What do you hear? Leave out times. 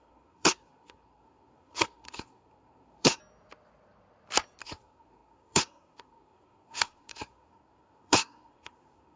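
Worker Seagull spring-powered foam half-dart blaster fired over and over.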